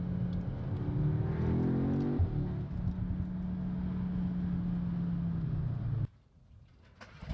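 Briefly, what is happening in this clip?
Audi S3's 2.0-litre turbocharged four-cylinder engine running under way, heard from inside the cabin.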